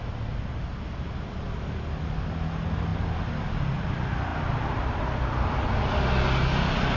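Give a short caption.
Street traffic: cars and other vehicles passing close by over a steady low rumble.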